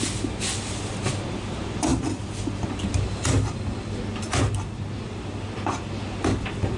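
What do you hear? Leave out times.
A meat cleaver chopping braised goose wings on a plastic chopping board: about twenty sharp, irregular chops, some coming in quick runs.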